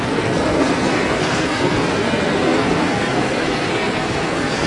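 Steady hiss of heavy rain falling on floodwater, with no breaks or distinct events.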